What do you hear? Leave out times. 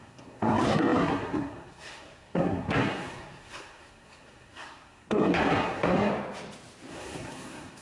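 Wooden knocks and thuds inside a wooden boat hull as interior parts are handled and fitted.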